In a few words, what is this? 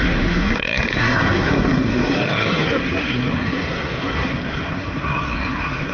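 motorcycle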